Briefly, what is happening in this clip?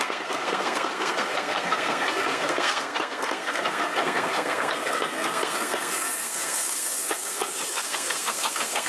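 LMS Black Five 4-6-0 steam locomotive, a two-cylinder engine, working away with its train of coaches.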